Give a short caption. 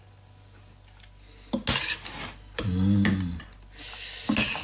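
A serving utensil clinking and scraping against a large ceramic bowl as food is dished into it.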